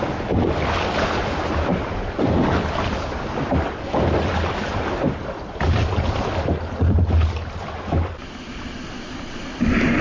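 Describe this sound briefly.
Choppy water splashing and slapping against a kayak's hull in irregular bursts, with wind rumbling on the microphone.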